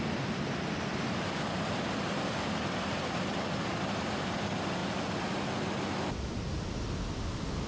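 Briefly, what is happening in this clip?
Steady rush of flowing water from a creek and its waterfall.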